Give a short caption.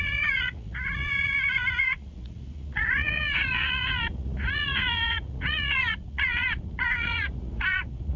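Predator call blowing a coyote-hunting distress sound.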